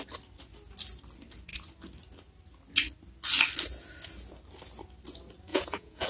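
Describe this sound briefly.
Close-up eating sounds: crisp crunching bites and chewing of raw vegetables dipped in sambal, in many short, sharp snaps.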